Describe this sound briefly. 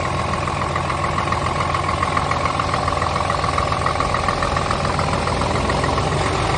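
Scania R tractor unit's straight-six diesel engine idling steadily, heard close up with the cab tilted.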